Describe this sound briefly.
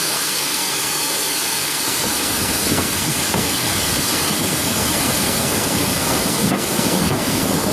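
Steam locomotive letting off steam.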